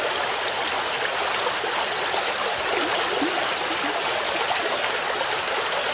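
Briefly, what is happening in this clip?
Steady rushing sound of flowing water, an even hiss with a fine bubbling texture and no other events.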